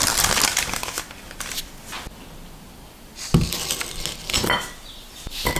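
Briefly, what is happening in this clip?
Baking paper crinkling and rustling in several bursts as a sheet is laid over a serving plate and pressed into shape.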